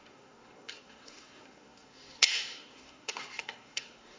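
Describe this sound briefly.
Small hard parts of a Ricoh Theta V camera under disassembly clicking and clacking as they are handled and set down on a hard tabletop: scattered light clicks and a few louder sharp clacks.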